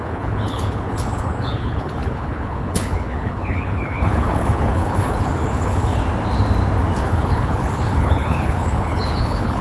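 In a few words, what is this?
airsoft rifle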